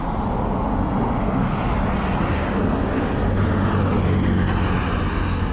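Street traffic noise with a motor vehicle passing, its hum swelling and then fading about halfway through.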